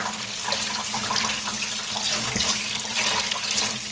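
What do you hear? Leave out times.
Kitchen tap running steadily into a stainless steel sink, splashing over raw chicken pieces being rinsed by hand.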